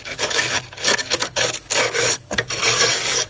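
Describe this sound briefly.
A spoon scraping thick built-up frost off a freezer's ceiling, in quick repeated strokes with short gaps between them.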